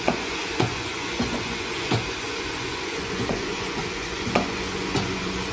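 Kitchen knife cutting through tomatoes and bell pepper, the blade tapping the wooden cutting board irregularly about once a second. Underneath is a steady faint sizzle of vegetables cooking in a covered pan.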